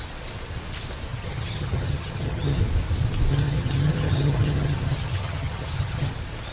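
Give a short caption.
Thunderstorm: steady rain falling with fine pattering drops.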